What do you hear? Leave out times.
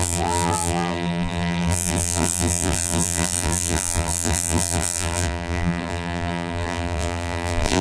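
Handheld plastic air pump inflating a rubber balloon.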